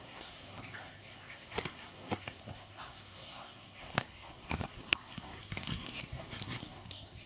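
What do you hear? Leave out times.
Tarot cards being dealt and laid down on a cloth-covered table: irregular light taps, slaps and slides of card on card and card on cloth.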